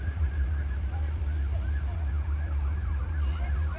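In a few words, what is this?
siren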